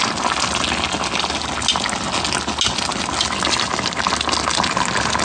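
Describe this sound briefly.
Fish in tomato-based Creole sauce bubbling in a pan, with a few sharp clicks of metal tongs against the pan as the fish are turned.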